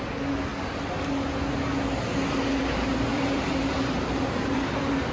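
A city bus running close by: a steady hum with a constant drone over street noise.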